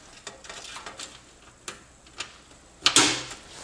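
Light clicks and rattles of cables and a fan connector being handled inside a steel PC case, followed by one louder clunk with a rustle about three seconds in.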